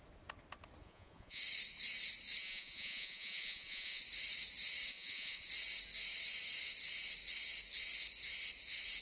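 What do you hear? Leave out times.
A cicada singing.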